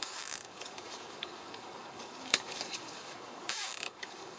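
Nylon cable ties being pulled tight through their heads: two short zipping ratchets about three and a half seconds apart, with a sharp click between them.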